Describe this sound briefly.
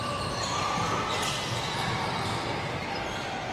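Busy gym during a youth volleyball match: balls thumping and bouncing on the court over a steady din of voices in a large hall.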